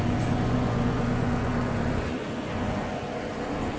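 Cat M314F wheeled excavator's diesel engine running steadily with a low hum; a little over two seconds in the hum drops away, leaving a quieter, rougher rumble.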